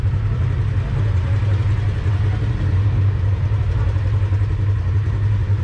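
Polaris RZR side-by-side off-road vehicle's engine running steadily, a constant low drone.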